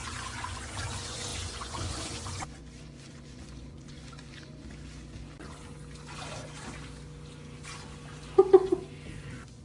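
Water spraying from a kitchen-sink pull-out sprayer onto a puppy in the sink, cutting off about two and a half seconds in. Quieter splashing and handling follow, with a brief pitched cry near the end.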